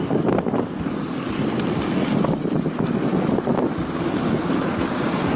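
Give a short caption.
Wind rushing over the microphone together with the steady rumble of inline skate wheels rolling at speed, broken by irregular scrapes and clicks.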